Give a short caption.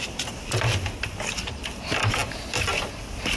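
Footsteps on dry, debris-strewn dirt: scattered light clicks and crunches at an irregular pace, with a couple of soft low thuds.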